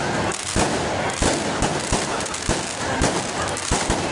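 Aerial fireworks bursting overhead in an irregular series of sharp bangs, about two a second, over a steady noisy background.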